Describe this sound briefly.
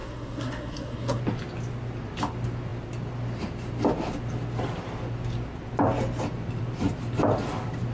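Cleaver chopping raw boneless chicken into chunks on a plastic cutting board.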